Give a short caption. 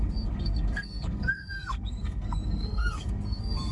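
Steady low road and drivetrain rumble inside the cabin of a 2020 Toyota 4Runner driving along a country road.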